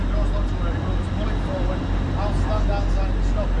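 Railway platform ambience: a steady low hum from the stationary train and station, with indistinct voices talking in the background.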